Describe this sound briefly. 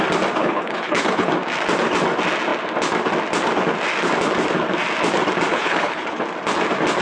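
Aerial fireworks bursting in a dense, unbroken barrage: many sharp bangs following one another closely.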